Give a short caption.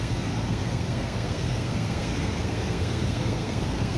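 A water jet from a hose blasting into wet sand, a steady rushing hiss of water, with a steady low hum of pumping machinery beneath. The sand is being washed into a slurry so it can be sucked out of the barge.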